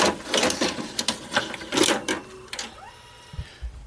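Mechanical clattering: a quick run of clicks and rattles for about two seconds, then a fainter whir with a short rising tone.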